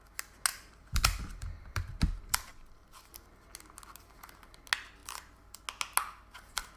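A stiff plastic clamshell of wax melts, one that is hard to open, being pried at by hand: scattered sharp clicks and crackles, with a cluster of dull thumps between about a half and two seconds in.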